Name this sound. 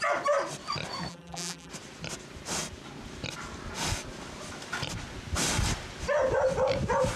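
pig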